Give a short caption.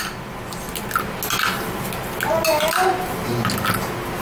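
A metal spoon stirs a clay-and-milk face-mask paste in a glass bowl, clinking rapidly against the glass. The clinks come in long runs.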